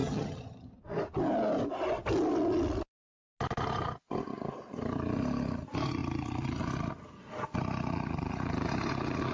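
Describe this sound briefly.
Tiger roaring, one loud roar after another with only short breaks. The sound cuts off suddenly a few times, where separate recordings are joined.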